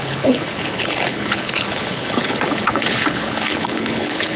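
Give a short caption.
Spanish goats browsing on cut cedar trees: scattered light crackling and snapping of twigs and foliage.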